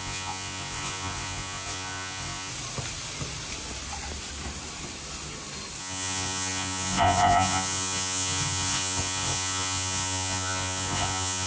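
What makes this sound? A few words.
frying food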